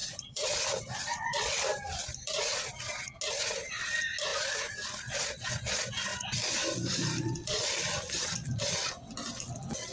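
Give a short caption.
A spatula stirring and scraping through sauce and vegetable strips in a frying pan, in a quick, irregular run of short strokes.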